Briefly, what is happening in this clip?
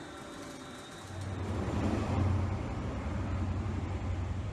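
An electric multiple unit running past at a platform with a steady motor whine.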